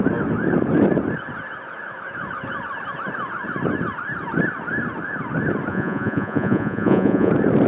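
Emergency vehicle siren in a fast up-and-down yelp, several sweeps a second, cutting off suddenly near the end, with low rumbles at the start and just before it stops.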